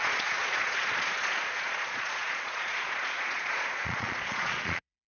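Audience applauding steadily, cut off abruptly about five seconds in.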